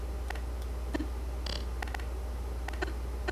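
Computer mouse clicking, about eight short separate clicks at uneven intervals, over a steady low hum.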